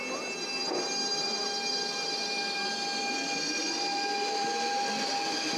Soundscapes > Urban
Busy train station ambience 02
Stereo recording of a crowded train station with people talking, footsteps, announcements, and passing trains. Constant background activity.